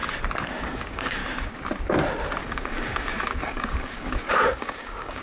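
Mountain bike rolling over a trail: tyre noise with small rattles and ticks from the bike, and the rider breathing out hard twice, about two and a half seconds apart.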